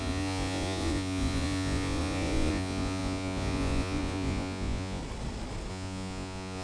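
KTM RC 390's single-cylinder engine accelerating hard through the gears. The note rises, drops at an upshift about a second in, climbs again, and drops at a second upshift near three seconds. It then holds steady until the rush of wind on the microphone at speed takes over in the last couple of seconds.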